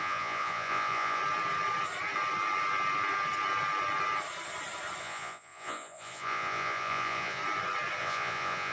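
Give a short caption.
Proxxon PD 250/e mini lathe running, with a steady whine, while a boring tool cuts a pocket in a steel disc.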